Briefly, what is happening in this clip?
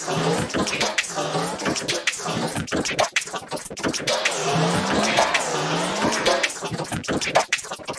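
Garbled, alien-like vocal fragments made from a looped voice sample run through the Polyverse Comet reverb plugin, its reverb size, decay and pre-delay modulated in rhythm by an envelope follower driven by a drum groove, so the sound stutters and warbles in rapid chops.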